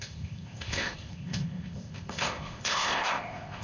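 Tape measure being pulled out and handled: short bursts of rattling and scraping from the metal tape blade, the loudest about three seconds in, over a steady low hum.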